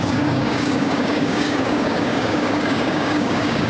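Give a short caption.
BNSF intermodal freight train passing close by.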